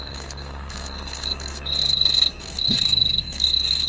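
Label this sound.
cricket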